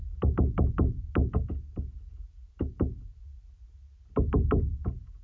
cold sunny day. about -15 degrees of Celcius. a pair of contact mics on dead pine tree. the woodpecker fly on, works, fly out.
6 February 2021, 16:00